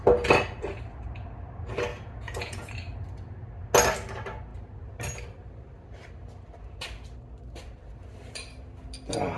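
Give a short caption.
Irregular sharp metal clinks and knocks of hand tools, a steel drift and a hammer, against a Simplicity 725 bevel gearbox housing as its shaft is worked out.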